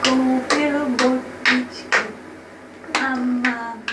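A voice repeating a short 'pa' syllable, each starting with a sharp pop: five in quick succession, then two more about a second later.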